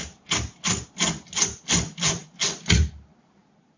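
A screwdriver turning out small screws from a car stereo's tape-deck chassis: about nine short, even scraping strokes, roughly three a second, that stop about three seconds in.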